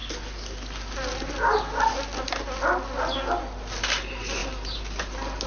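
Green berceo (Stipa gigantea) grass braid rustling and crackling in the hands as its end is worked and pulled tight into a knot.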